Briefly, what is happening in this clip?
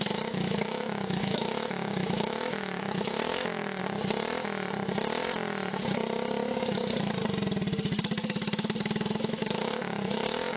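Suzuki Smash's single-cylinder four-stroke engine catching on a kick start and running loud on its stand through a makeshift exhaust, revved up and down repeatedly. It is the rebuilt junk engine's first sound check after its cam chain was tightened, and the engine sounds smooth.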